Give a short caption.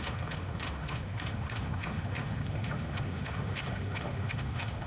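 Large catla fish being scaled with a knife.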